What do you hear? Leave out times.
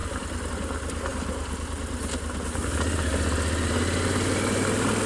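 Motorcycle engine running as the bike rides along a gravel track, with tyre and wind noise.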